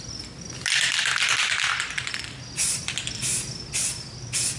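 Aerosol spray-paint can shaken hard for about a second and a half, its mixing ball rattling, then four short hissing bursts of spray paint in quick succession. Crickets chirp faintly throughout.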